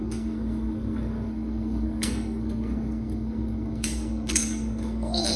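A few light clicks of plastic building cubes being set onto a stacked tower, over a steady background hum.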